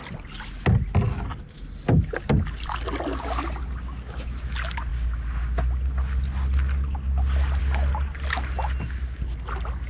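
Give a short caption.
Canoe paddle strokes.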